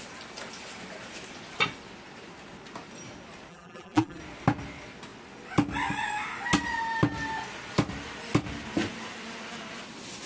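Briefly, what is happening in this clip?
A heavy butcher's knife chops goat meat and bone on a wooden log block.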